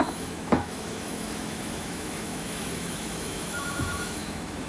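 Two sharp clicks about a second in and a duller knock near four seconds, as hand tools and small pump parts are handled on a workbench, over a steady mechanical background hum.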